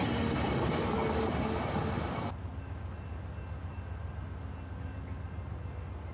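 VIA Rail LRC passenger cars rolling past close by, wheels clattering on the rails. The sound cuts off abruptly about two and a half seconds in, leaving a much quieter low rumble with a faint steady hum.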